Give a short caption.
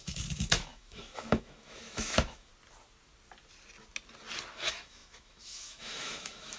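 Hands handling and opening a rigid cardboard box.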